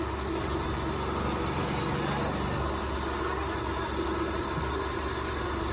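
Steady street traffic noise with vehicle engines running.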